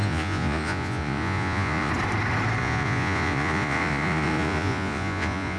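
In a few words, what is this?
vehicle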